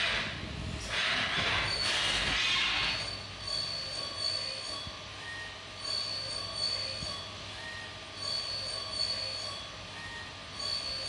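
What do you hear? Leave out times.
Trident vertical CNC machining center running a program.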